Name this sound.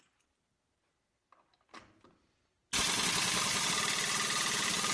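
impact wrench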